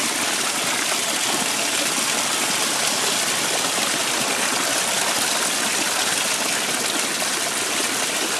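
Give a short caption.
Small garden waterfall splashing steadily into a rock pool close by, a constant, even rush of water.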